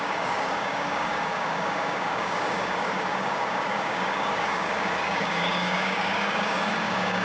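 Steady background hiss of city traffic, with a low vehicle engine hum that swells over the second half and fades soon after.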